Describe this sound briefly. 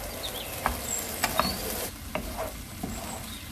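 Eggplant slices sizzling in a nonstick frying pan as a wooden spatula stirs and tosses them in seasoning sauce, with quick scraping clicks of the spatula against the pan.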